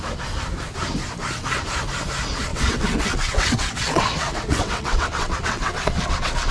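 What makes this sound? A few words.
scrubbing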